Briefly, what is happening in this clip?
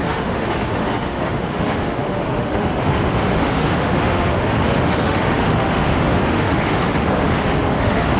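Wind buffeting the camera microphone, a loud, steady rushing noise.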